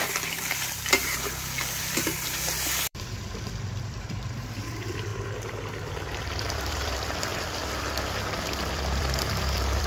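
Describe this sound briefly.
Field crabs in spice paste sizzling in a wok while a metal spatula stirs them, clicking and scraping against the pan.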